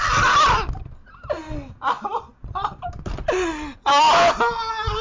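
A young man wailing and gasping in pain from the burn of an extremely hot chili chip: two long, loud, strained cries, one at the start and one about three and a half seconds in, with shorter whimpering cries and gasps between them.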